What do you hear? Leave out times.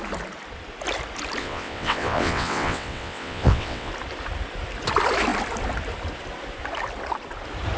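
Kayak paddle strokes splashing now and then.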